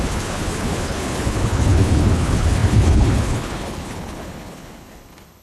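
Steady rain with a low rumble of thunder that swells about one and a half to two and a half seconds in, then the whole storm fades away toward the end.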